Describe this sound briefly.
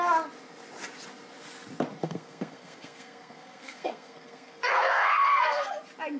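Young children's wordless vocal sounds (cries, squeals and shouts) in short bouts.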